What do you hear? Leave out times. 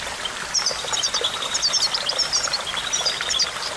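European goldfinch singing.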